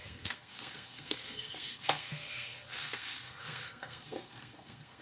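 Handling noise from a phone camera being moved and refocused over a paper drawing: scattered light clicks about once a second over soft rubbing.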